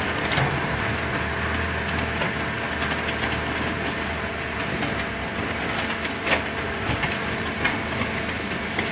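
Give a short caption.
Vertical concrete mixer pump running: a steady mechanical drone with a constant hum, broken by a few sharp knocks.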